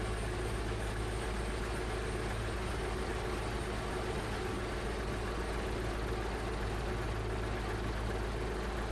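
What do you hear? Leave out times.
A small kei car's engine idling steadily.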